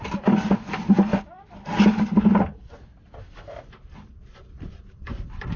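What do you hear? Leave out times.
Plastic oil drain bucket being shifted and pushed up under a truck's oil pan.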